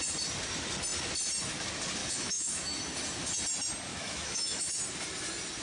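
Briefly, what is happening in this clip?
Freight cars of a mixed manifest train (tank cars, covered hoppers, coal hoppers, boxcars) rolling past: a steady rumble of steel wheels on rail, with repeated clicks and patches of high-pitched wheel squeal.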